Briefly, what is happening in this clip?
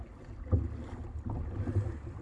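Water slapping and lapping against a fishing kayak's hull, with irregular knocks and wind buffeting the microphone.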